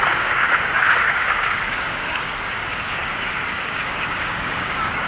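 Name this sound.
duck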